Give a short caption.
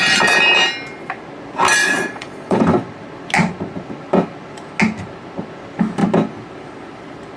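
Hand tools and metal parts clanking and knocking while a garage door opener is taken apart.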